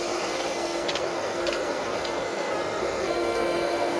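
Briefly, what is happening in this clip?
Electric hand mixer (beater) whipping egg whites in a bowl, its motor running steadily with an even whine.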